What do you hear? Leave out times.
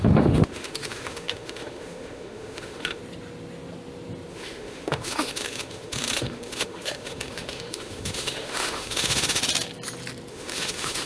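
Hand work setting a fence post: knocks and clatter at the post hole, dry concrete mix and gravel pouring and scraping around the post.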